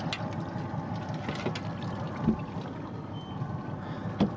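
A landing net with a netted dentex being hauled out of the sea and over a boat's deck, over a steady wash of sea and boat noise. A few knocks and clicks come through it, the loudest about halfway through and again just before the end as the net comes over the deck.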